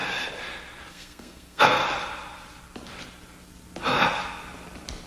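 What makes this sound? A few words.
breathing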